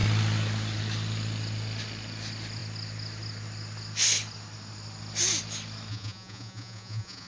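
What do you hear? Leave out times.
Road vehicles passing one after another, each swelling up and fading.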